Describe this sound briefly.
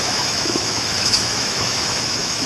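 Steady, high-pitched drone of an insect chorus.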